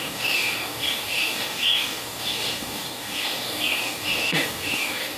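Small birds chirping faintly over and over, with a steady hiss of rain behind them. One sharp click comes about four and a half seconds in.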